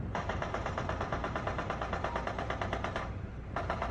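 Construction machinery hammering in a rapid, even train of blows over a low engine rumble. The hammering stops about three seconds in and starts again shortly before the end.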